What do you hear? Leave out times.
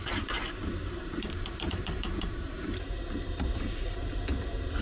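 Teaspoon clinking against a mug while a drink is stirred.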